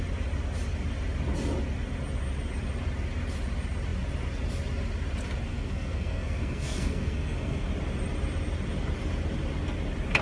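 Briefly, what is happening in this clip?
Vehicle engines idling in a stalled traffic queue, a steady low rumble.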